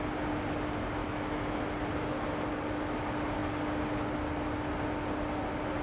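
Steady mechanical drone with a constant low hum running underneath, from machinery in the assembly hall.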